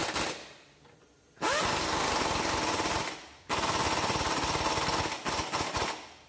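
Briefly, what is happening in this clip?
Pneumatic impact wrench hammering in several long bursts with short pauses, tightening the lower control arm mounting bolts.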